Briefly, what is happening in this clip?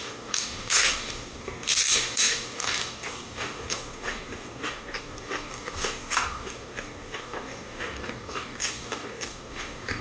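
Crunchy hard-shell beef tacos being bitten and chewed.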